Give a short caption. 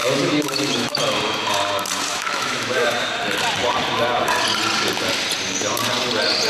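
Pickleball paddles hitting the plastic ball, a string of short sharp pocks scattered irregularly from play on several courts, over a steady babble of players' voices in a large indoor hall.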